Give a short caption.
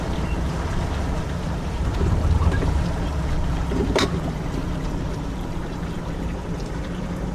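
Motorboat engine running at low speed with a low steady hum, and water splashing along the hull.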